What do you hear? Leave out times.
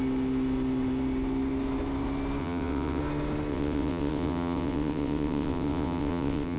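Suzuki GSX-R150's single-cylinder four-stroke engine idling steadily.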